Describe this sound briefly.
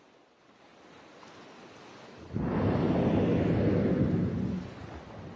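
A whale's blow.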